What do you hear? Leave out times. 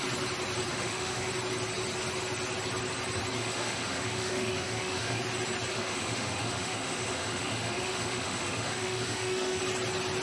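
HDPE ABA film blowing machine running: a steady mechanical hum with one constant tone over an even rush of noise.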